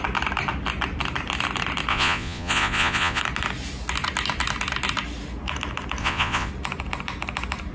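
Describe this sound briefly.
Typing on a KBD67 Lite R3 mechanical keyboard with lubed and filmed Gateron Ink Black V2 linear switches on a polycarbonate plate.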